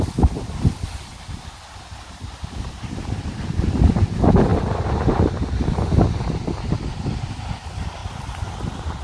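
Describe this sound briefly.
Wind buffeting the phone's microphone in irregular gusts.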